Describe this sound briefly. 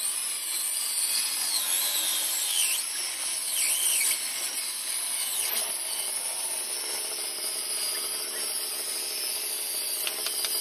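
Table saw's circular blade ripping a long wooden board lengthwise, a steady high-pitched cutting sound over the running motor.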